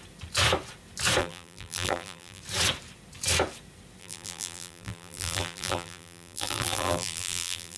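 Kitchen knife chopping cabbage on a cutting board, one knock about every half second. The chopping pauses briefly, two more cuts follow, and then there is a longer rustling scrape near the end as the cut cabbage is gathered up by hand.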